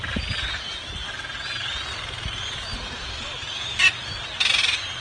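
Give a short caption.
A seabird colony with many birds calling over and over in short chirping cries.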